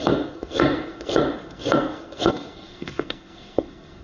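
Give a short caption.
Chef's knife slicing ginger on a wooden cutting board.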